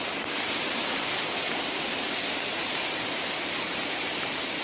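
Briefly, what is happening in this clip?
Steady, even hiss of outdoor background noise with no voice.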